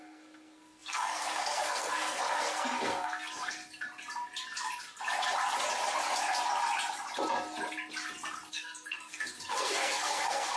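Water poured from a jug into a bark-filled orchid pot, running through and splashing into a glass bowl below, in three spells of pouring. There are a couple of light knocks in between.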